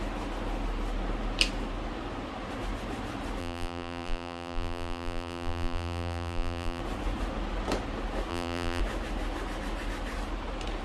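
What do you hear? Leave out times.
A shoe being brushed during a polish: a steady scrubbing hiss.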